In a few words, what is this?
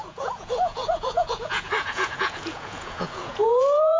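voice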